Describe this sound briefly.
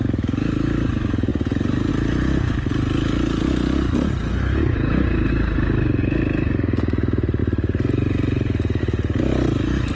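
Dirt bike engine running under way on the trail, its note steady with small rises and falls.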